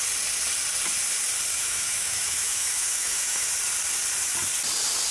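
Hamburger patties sizzling on a Gotham Steel electric smokeless grill as they are flipped with spatulas: a steady, even hiss.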